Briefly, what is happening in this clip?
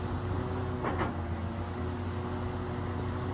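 Hitachi Zaxis 670 hydraulic excavator's diesel engine running steadily under a digging and loading cycle.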